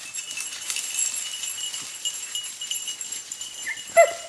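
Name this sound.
dog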